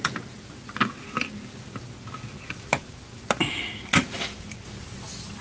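Scattered light clicks and taps of a metal scoop against a mini waffle maker as batter is dropped in and the lid is shut, with one sharper knock a little past four seconds in.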